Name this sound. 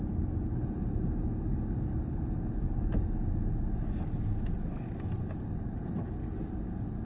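car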